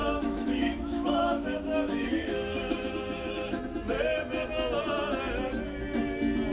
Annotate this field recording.
During a walk through Tbilisi, Georgia, we encounter a pair of young men singing for money in an underground passage.